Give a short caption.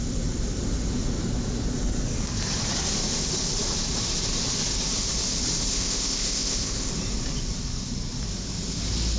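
Road and wind noise from a moving vehicle.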